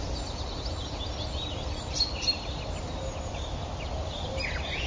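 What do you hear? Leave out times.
Songbirds singing in repeated short phrases of chirps and quick trills.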